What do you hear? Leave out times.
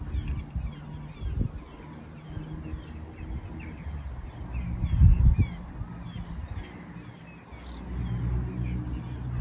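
Small birds singing and chirping continuously over gusty wind rumbling on the microphone.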